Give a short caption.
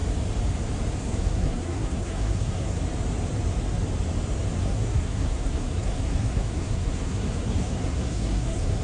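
Compressed-air spray gun hissing steadily as it sprays the effect coat of base paint onto a car hood, with the air pressure lowered to about one bar. Underneath is a steady low rumble.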